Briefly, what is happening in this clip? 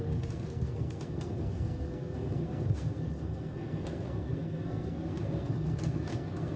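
Interior of a Roslagsbanan X10p electric train under way: steady low rumble of the wheels and running gear, with scattered clicks. A motor whine rises slowly in pitch as the train gathers speed.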